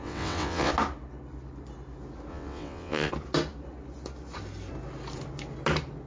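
Cardboard puzzle tubes being set down and handled on a stone countertop: a quick cluster of sharp knocks about half a second in, two more knocks in the middle and one near the end, over a steady low hum.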